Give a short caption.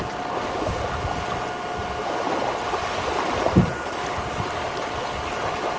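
Steady outdoor background noise with a faint steady hum through it and a few soft knocks.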